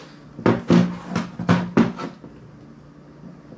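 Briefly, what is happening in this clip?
Small clicks, knocks and scraping as a precision screwdriver works on an ASUS ZenFone smartphone and its parts are handled on a table.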